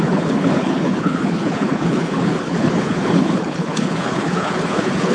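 A car driving along a tarmac road: steady tyre and wind noise, with a short click about four seconds in.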